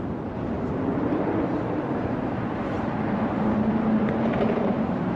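City street traffic: cars passing close by on the road beside the sidewalk, a steady mix of engine hum and tyre noise that gets a little louder around three and a half seconds in.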